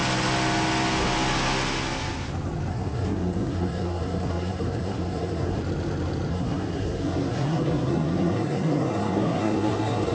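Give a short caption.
LS V8 drag car engine running.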